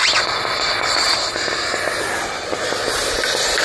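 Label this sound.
brazing torch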